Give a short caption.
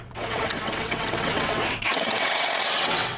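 Cordless impact driver spinning nuts down onto the studs of a Volvo S60's front strut top mount.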